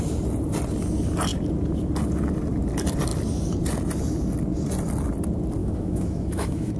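Uneven footsteps crunching on loose rock and gravel, over a loud steady low rumble.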